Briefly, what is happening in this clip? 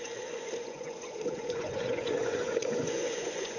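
Scuba diver breathing through a regulator underwater.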